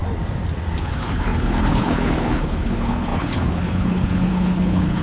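Street traffic noise with a motor vehicle engine running close by; its hum wavers in pitch about one and a half seconds in, then holds steady. A few light clicks sound over it.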